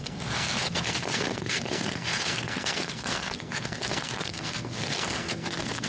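A gloved hand scooping and packing loose snow close to the microphone: irregular crunching and crackling.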